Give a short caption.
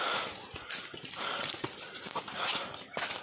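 Footsteps crunching and rustling on dry leaf litter and bamboo debris, an uneven series of light steps on a downhill forest path.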